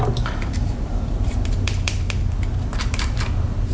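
Wooden stir stick clicking and scraping against a small plastic cup as leftover epoxy resin is scraped back in: a string of irregular small ticks over a steady low hum.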